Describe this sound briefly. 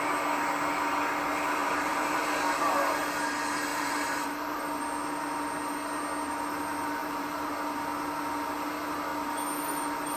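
Hydraulic pump and valves of an RC model excavator running steadily, a constant whine with hiss whose tone shifts as the boom and the rotating scrap grapple are worked.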